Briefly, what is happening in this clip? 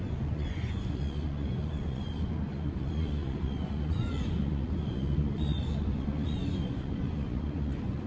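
Outdoor city-park ambience: a steady low rumble of distant traffic, with birds chirping repeatedly in short, falling calls.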